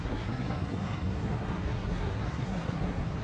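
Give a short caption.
Car driving at a steady speed: a steady rush of road and engine noise with wind buffeting the microphone.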